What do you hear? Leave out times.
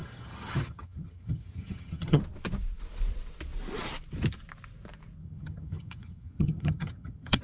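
Rear seat and interior trim of a Ram 1500 crew cab being handled: a string of irregular plastic clicks, latch snaps and thunks, with several longer rustles as the rear seat cushion is folded up.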